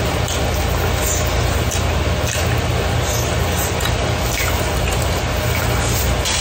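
Eating by hand: fingers squishing and working rice against a ceramic plate, with scattered soft clicks, over a steady low hum.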